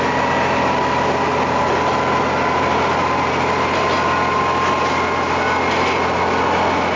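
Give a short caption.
Diesel railcar heard from its rear driver's cab, running steadily.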